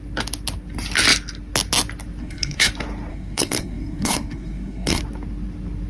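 Small nylon cable tie being pulled tight around a bundle of thin wires, its ratchet giving a string of irregular sharp clicks, the loudest about a second in.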